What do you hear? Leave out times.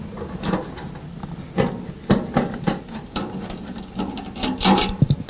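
Phillips screwdriver backing screws out of a refrigerator's sheet-metal rear access panel: a run of small irregular clicks and scrapes.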